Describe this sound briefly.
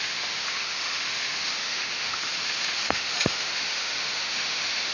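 Steady rain falling.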